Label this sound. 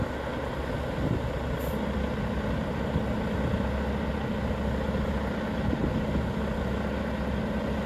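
truck engine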